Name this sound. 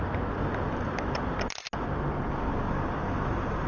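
ambient noise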